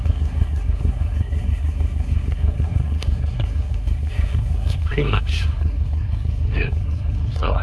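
2016 Subaru WRX STI's turbocharged flat-four engine idling, a steady low rumble with a fast, even pulse.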